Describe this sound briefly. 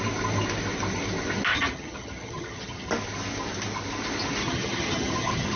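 Steady hiss from a pan of vermicelli cooking on a gas burner.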